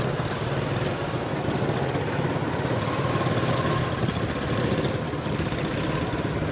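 Several quarter midget race cars' small single-cylinder engines running steadily together.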